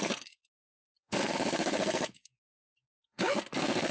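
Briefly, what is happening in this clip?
Ingersoll-Rand 232TGSL half-inch air impact wrench hammering lug nuts tight through a 90 ft-lb torque stick. A short blip comes first.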